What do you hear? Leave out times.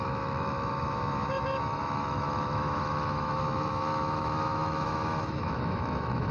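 Motorcycle engine running while riding, with broad road and wind noise.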